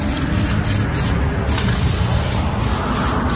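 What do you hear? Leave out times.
Aerosol spray can of rust reformer hissing in a run of short bursts with brief breaks between them, misting a light coat onto a steel frame.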